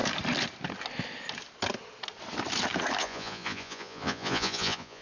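Irregular scuffing, rustling and sharp clicks as a dead Sitka blacktail deer is pulled by the head and shifted over loose, broken rock, with clothing rustling and stones knocking.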